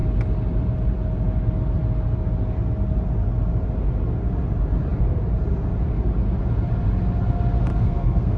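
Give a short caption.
Steady road and tyre noise with engine drone, heard from inside a car's cabin while cruising on a motorway.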